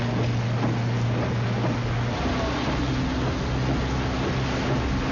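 Vehicle engine droning under a steady wash of heavy rain and wind, heard from inside the moving vehicle; the engine note shifts about two seconds in.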